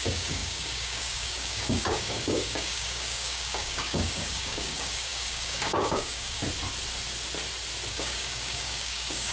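Oil sizzling steadily as shrimp deep-fry in a pot and eggs scramble in a wok, while a wooden spatula stirs and knocks against the wok a few times, the loudest knock about six seconds in.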